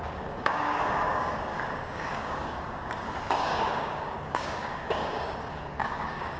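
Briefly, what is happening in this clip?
Ice hockey skate blades scraping and swishing on rink ice in repeated strokes, with a few sharp knocks of sticks and puck.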